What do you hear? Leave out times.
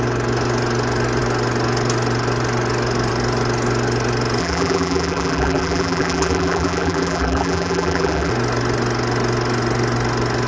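A film projector running, giving a steady mechanical hum and whir that does not change.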